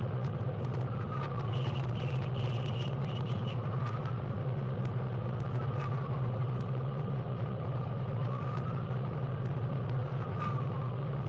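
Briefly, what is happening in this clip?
Fire engine responding, heard from inside the cab: a loud, steady engine and road drone.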